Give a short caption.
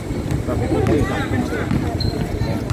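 Basketball bouncing on a hard court as it is dribbled and played, in irregular thumps, over players' and onlookers' voices.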